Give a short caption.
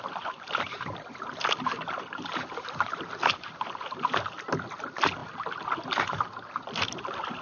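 Kayak paddling on a lake: water splashing and dripping off the paddle and lapping against the plastic hull, many small irregular splashes over a steady wash of water.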